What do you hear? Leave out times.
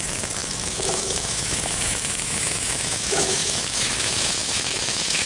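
Pattypan squash sizzling in hot grapeseed oil in a sauté pan over medium-high heat, a steady frying hiss.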